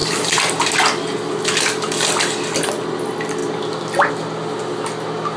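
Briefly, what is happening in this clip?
Bathwater in a bathtub splashing and dripping.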